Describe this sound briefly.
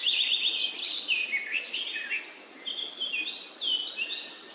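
Birdsong.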